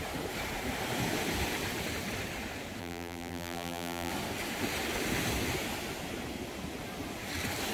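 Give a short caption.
Ocean surf breaking and washing up a sandy beach.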